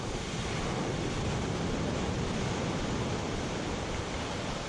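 Ocean surf breaking and washing up the sand, a steady rushing noise.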